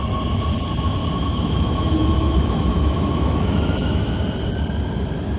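Chengdu Metro Line 6 train pulling out along the platform. Its traction motors whine over a steady wheel rumble, and from about two-thirds of the way in a whine rises in pitch as the train gathers speed.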